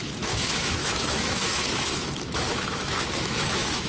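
Glossy wrapping paper crinkling and tearing as it is pulled off a box by hand, an uneven rustle that swells and eases several times.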